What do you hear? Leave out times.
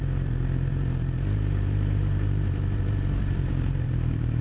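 Suzuki GSX-R600 inline-four motorcycle engine idling steadily.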